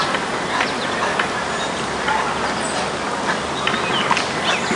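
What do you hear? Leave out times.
Birds chirping now and then over a steady outdoor hiss, with scattered light clicks and scuffs.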